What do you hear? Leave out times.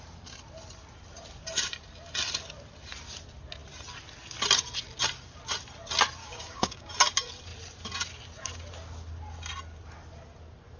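Steel hoe blade chopping into soil and weeds: sharp strikes in bursts.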